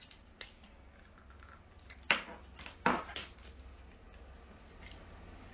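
Plastic parts of a clamp-on phone holder clicking and clacking as they are handled: a light click about half a second in, two sharper clacks in the middle, and the loudest one near the end.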